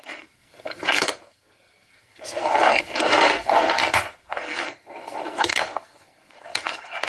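Tech Deck fingerboard clacking and scraping on a wooden tabletop as pop shove-its are tried: several sharp clacks, with a longer stretch of scraping about two seconds in.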